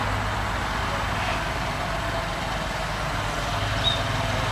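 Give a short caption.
Steady outdoor background hum and hiss.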